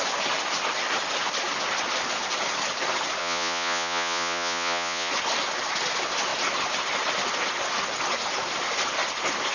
Sound effects > Natural elements and explosions
#0:13 Raining outside.
Field, Free, Movie, Recording, Film, Public